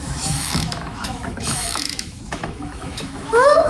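Hot glue gun's trigger being squeezed, its feed mechanism creaking and clicking, amid light rustling of paper.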